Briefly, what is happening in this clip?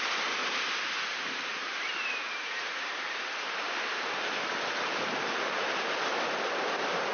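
Wind and rough sea.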